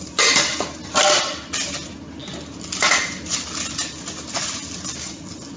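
Metal cake tin with a removable base knocking and clattering as it is handled and pressed into while being lined with pastry: three sharp clanks in the first few seconds, then a few lighter taps.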